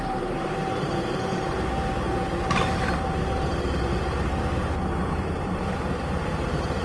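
Steady low rumble of heavy industrial machinery, with a short hiss about two and a half seconds in.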